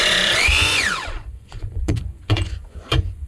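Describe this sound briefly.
Cordless press gun crimping copper press fittings on a gas pipe.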